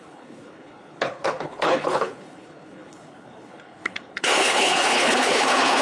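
A plastic lid knocks and clicks as it is fitted onto a steel mixer-grinder jar, a few sharp knocks about one and a half seconds in. About four and a half seconds in, the Philips mixer grinder's motor switches on suddenly and runs loudly, its hum rising slightly as it spins up, grinding roasted coconut into a thick paste.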